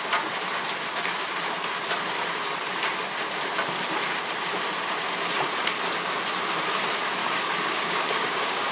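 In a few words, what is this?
hail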